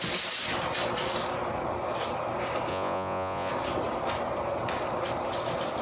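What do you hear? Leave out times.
A wad of tissue paper rubbed in fast circles over metallic leaf on a bumpy hot-glue cross, burnishing the leaf into the glue.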